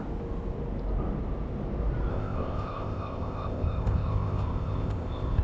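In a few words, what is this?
bicycle ride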